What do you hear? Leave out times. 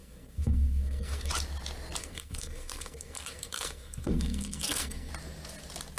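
A plastic-foil trading-card pack being torn open and its wrapper crinkled by hand.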